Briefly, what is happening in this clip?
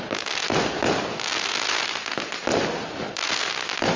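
Klasek Fireworks Show 192 consumer firework cake firing: a rapid, continuous series of shots and bursts.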